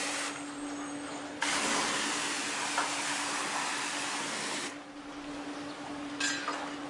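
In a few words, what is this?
car wash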